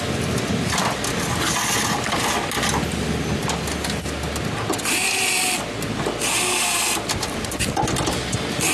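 Hitachi cordless drill boring into an aluminium diamond-plate toolbox lid, the motor whining in three short bursts of about a second each in the second half, with a few handling clicks and knocks before.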